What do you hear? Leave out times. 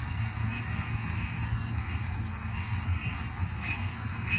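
Night insects trilling steadily in one high continuous note that breaks off for a moment a few times, over a faint low background rumble.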